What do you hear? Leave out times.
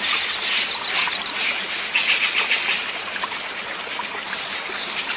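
Amazon rainforest ambience: a faint chorus of animal calls in fast pulsing trills.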